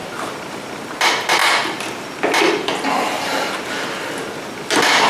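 Oxford heated grip being twisted and pushed onto a motorcycle throttle tube by hand: a handful of short rubbing scuffs, the grip a very tight fit.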